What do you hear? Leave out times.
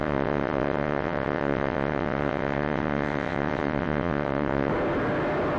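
Electric motor and propeller of a Bixler foam RC plane running steadily in flight, mixed with heavy wind rush on the onboard microphone: a loud, constant rushing noise with a steady hum running through it.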